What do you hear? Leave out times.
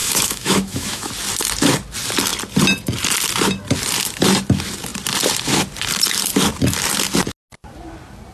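Fingers pressing and kneading slime in a bowl, giving a dense run of sharp crackling pops.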